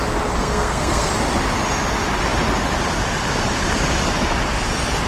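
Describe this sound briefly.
Steady noise of dense road traffic on a busy multi-lane highway below.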